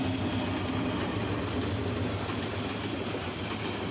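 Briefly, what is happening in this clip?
Diesel-hauled passenger train passing close by.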